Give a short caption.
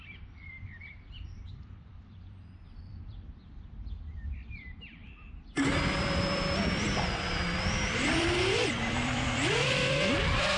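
Small birds chirping faintly.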